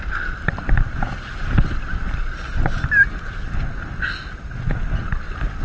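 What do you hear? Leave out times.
Double-bladed paddle strokes splashing beside an inflatable kayak, with water sloshing over the tubes and wind buffeting the microphone.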